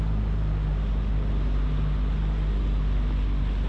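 Dinghy outboard motor running steadily under way, a constant low hum, with water rushing past the hull.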